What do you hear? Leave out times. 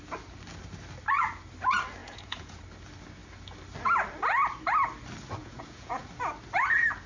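Week-old Entlebucher Mountain Dog puppies giving short, high squeaky cries, newborn-puppy calls that come in clusters of two or three with short gaps between them.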